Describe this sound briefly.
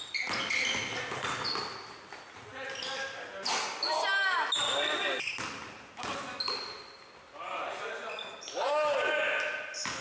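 Basketball game sounds in a large echoing gym.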